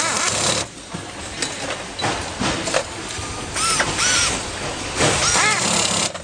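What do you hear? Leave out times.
Handheld power screwdrivers whirring in short repeated runs as screws are driven into steel concealed cabinet hinges, with metal parts clicking and clattering on a steel workbench.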